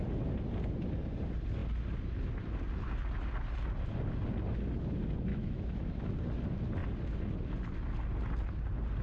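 Mountain bike riding on a dirt trail heard through a bike- or helmet-mounted action camera: a steady rumble of wind buffeting on the microphone and tyres on dirt, with small scattered rattles and clicks.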